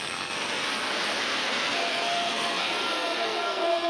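Case IH 7230 diesel super stock pulling tractor running flat out under load as it drags the pulling sled, a loud, dense engine-and-exhaust noise. From about halfway through, pitched tones appear and slide steadily downward as the tractor comes alongside.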